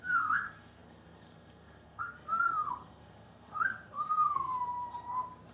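African grey parrot whistling: three clear whistled phrases. The first is short and swooping, the second arches and falls, and the last is a long whistle gliding slowly downward.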